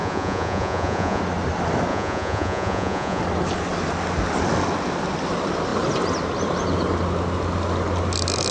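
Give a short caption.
Steady rush of a shallow river flowing around a wading angler, with some low wind rumble on the microphone.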